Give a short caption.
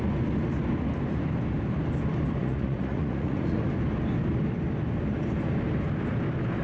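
Class 395 'Javelin' electric train running fast through a tunnel, heard inside the passenger coach: a loud, steady, deep rumble and rush of wheel and air noise with no breaks.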